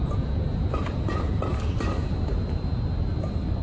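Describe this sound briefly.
Badminton rackets striking a shuttlecock during rallies, sharp single hits over a steady hall background with a faint constant high hum.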